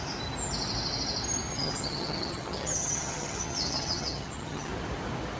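A small songbird singing a string of rapid, high trills that stop about three and a half seconds in, over a steady rushing background noise.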